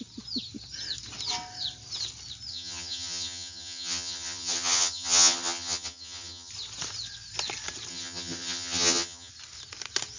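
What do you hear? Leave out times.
Burnt circuit-board layers being peeled, flexed and scratched apart by gloved hands: irregular crackling and snapping.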